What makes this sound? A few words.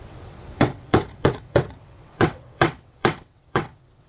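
hammer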